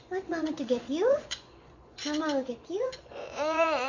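A toddler babbling wordlessly: a string of short, high-pitched vocal sounds that swoop up and down in pitch, the longest one near the end.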